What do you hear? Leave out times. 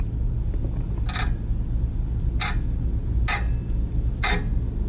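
Clicks and knocks from a triple beam balance as a small CPVC cylinder is set on its metal pan and the riders are slid along the beams.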